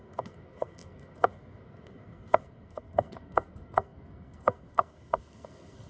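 Kitchen knife chopping vegetables on a wooden cutting board: a string of sharp, uneven knocks that stops about five seconds in.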